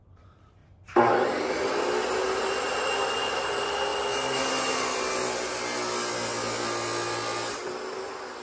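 DeWalt abrasive chop saw starting up about a second in and cutting through steel rebar, a loud steady grinding of the abrasive wheel for about six seconds. The sound drops off near the end as the cut finishes and the wheel winds down.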